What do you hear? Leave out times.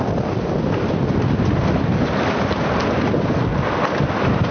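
Strong, gusty wind buffeting the microphone: a loud, continuous rush with uneven low rumbling surges.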